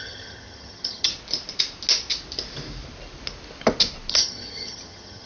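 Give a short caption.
A small clear plastic bottle of alcohol spray being handled and shaken: many light plastic clicks and rattles.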